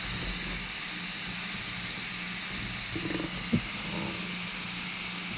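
Compressed air from a Fortress 1-gallon compressor's hose, released through a held-open air nozzle in a steady, even hiss. It starts abruptly and breaks off briefly at the end.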